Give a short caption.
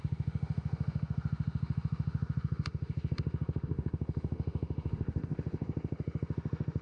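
Stretched 2022 Honda Ruckus's single-cylinder four-stroke engine idling steadily through an aftermarket exhaust.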